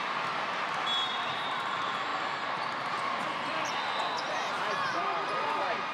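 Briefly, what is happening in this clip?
Volleyball rally: the ball being struck and players' shoes squeaking on the sport-court floor.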